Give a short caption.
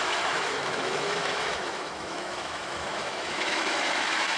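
H0-scale model train, a Lima DB class E 151 locomotive pulling a rake of coaches, running on the layout's track. It makes a steady rush of small wheels rolling over the rails and their joints, with the motor whirring, and grows louder and drops back several times as it comes past.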